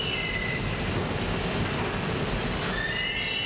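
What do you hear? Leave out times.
A New York City subway train pulling into an underground station, its wheels rumbling steadily on the rails.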